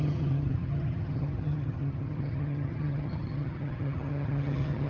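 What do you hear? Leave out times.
Street ambience with a steady low rumble and background voices.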